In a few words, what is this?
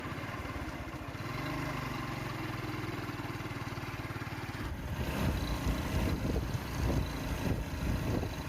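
vehicle engine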